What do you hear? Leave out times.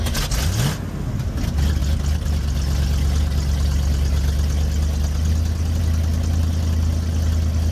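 1977 Ford F350's V8 gas engine running.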